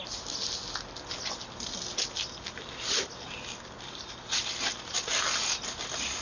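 Paper cement bag handled and emptied over a plastic basin: scattered rustling, crinkling and light knocks. About five and a half seconds in, a steady hiss of water spraying from a garden hose begins.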